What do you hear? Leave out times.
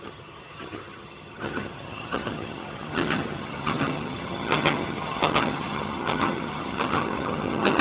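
KiHa 100 series diesel railcar crossing a girder railway bridge.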